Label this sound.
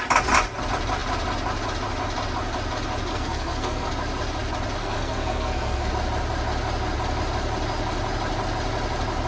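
truck engine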